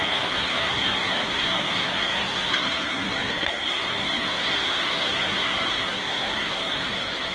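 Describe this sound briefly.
Rain-swollen, muddy creek rushing and cascading over rocks in a steady rush of water.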